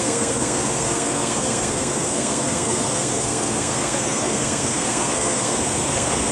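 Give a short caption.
Boeing 747-8's four jet engines on landing approach: a steady rushing noise with faint low engine tones, holding level throughout.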